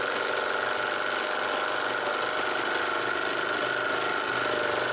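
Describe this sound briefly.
Wilesco D222 electric toy steam engine running at speed on live steam: a rapid, even chuffing with a steady high tone over it. It runs smoothly.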